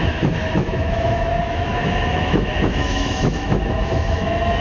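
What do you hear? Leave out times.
JR West 287 series electric multiple unit moving off and picking up speed.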